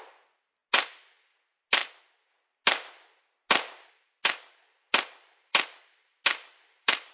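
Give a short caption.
A Polymer 80 Glock-pattern 9mm pistol fired in a string of about 25 shots.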